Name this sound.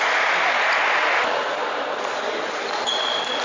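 table tennis ball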